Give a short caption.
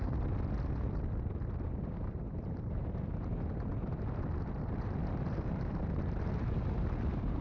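A rally car being driven on a wet gravel course, heard from an outside-mounted camera: a heavy rush of wind over the microphone, with engine and tyre noise underneath.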